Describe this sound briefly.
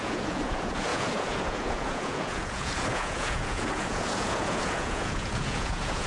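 Loud, steady rush of wind buffeting the microphone over the wash of sea water around a sportfishing boat at sea, with uneven low rumbles.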